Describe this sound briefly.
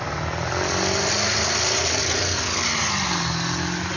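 A diesel pickup truck and a car launching side by side on a drag strip. Engines running steadily on the line.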